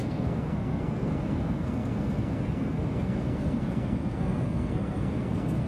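Cabin running noise of a JR Kyushu N700 series 8000 Shinkansen at speed: a steady low rumble, with a faint high whine above it.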